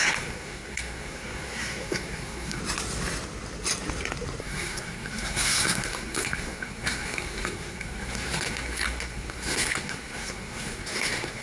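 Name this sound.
rustling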